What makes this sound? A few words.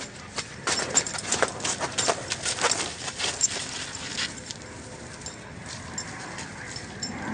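kindling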